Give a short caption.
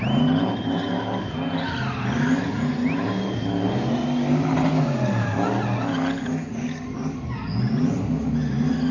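A rear-wheel-drive car spinning in tight circles with its engine held at high revs, the revs swinging up and down over and over as the rear tyres spin and smoke. Short, high tyre squeals come and go a few times.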